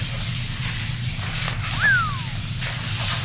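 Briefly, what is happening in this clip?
Low steady hiss over a faint hum.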